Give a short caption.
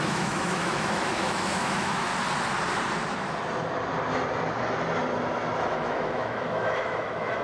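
Jet airliner passing close by with loud, steady engine noise.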